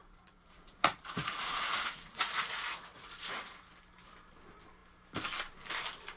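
Plastic card packaging being handled and crumpled: two sharp clicks just over half a second in, then two spells of crinkling rustle.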